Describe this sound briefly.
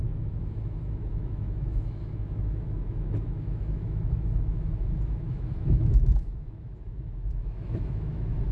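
Steady road noise inside a moving car's cabin: a low rumble of engine and tyres on wet pavement, swelling louder a few times.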